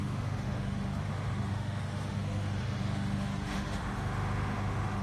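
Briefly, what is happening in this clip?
A steady low mechanical hum runs throughout.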